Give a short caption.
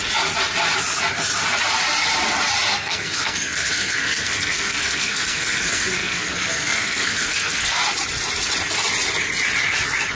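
Water spraying onto a muddy motorbike as it is washed: a steady hiss, with occasional sharper splashes.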